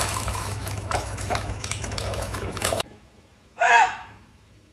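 Paper snack bags being handled, a dense crinkling and rustling that cuts off suddenly about three seconds in. Nearly a second later comes one short breathy vocal sound, like a gasp.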